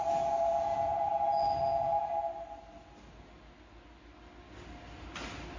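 Subway door-closing warning buzzer sounding a steady two-note tone for about three and a half seconds as the train and platform screen doors shut. After it stops, a low hum carries on from the stopped train, with a short hiss of air about five seconds in.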